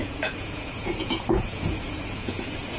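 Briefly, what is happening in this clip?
A handful of light clicks and knocks of glass jars and vegetables being handled, as sliced onion is pressed by hand into glass preserving jars packed with cucumbers.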